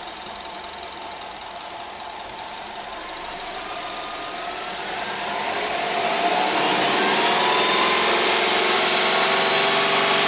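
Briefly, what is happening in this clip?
Subaru Legacy 2.0 GT spec.B's turbocharged 2.0-litre flat-four idling.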